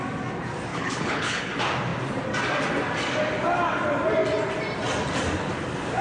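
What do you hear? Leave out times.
Ice hockey game sounds in a rink: voices calling and shouting over a noisy haze of play, with several sharp clacks of sticks and puck on the ice and boards.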